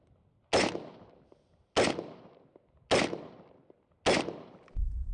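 M16 rifle firing unsuppressed 5.56 mm rounds in semi-automatic, heard close up: four sharp shots about 1.2 seconds apart, each echoing away. Near the end a low rumble sets in and one more sharp crack is heard.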